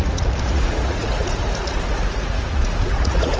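Steady rush of a fast-flowing, muddy creek, with a low rumble underneath and a few faint ticks.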